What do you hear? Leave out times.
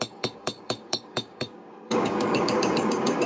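Hand hammer striking hot rebar on an anvil.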